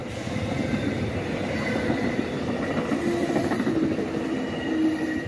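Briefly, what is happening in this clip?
Amtrak passenger train passing at speed.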